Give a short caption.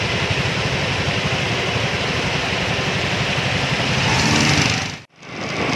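Several small motorcycle and scooter engines idling steadily.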